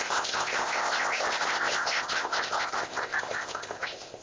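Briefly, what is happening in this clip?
Audience applauding.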